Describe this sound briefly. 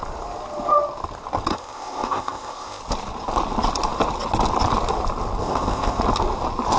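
Mountain bike riding down a rough dirt trail: the bike rattles, with many sharp clicks and knocks from bumps, over wind rumble on the camera microphone.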